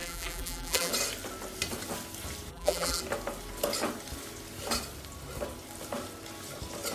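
Chopped vegetables sizzling as they fry in hot oil in a pan while being stirred, the utensil scraping and knocking against the pan about once a second.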